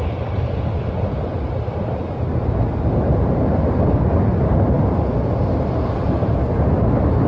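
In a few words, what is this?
jet airliner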